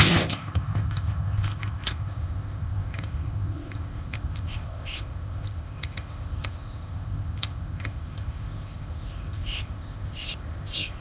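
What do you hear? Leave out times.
Steady low rumble of a car heard from inside the cabin.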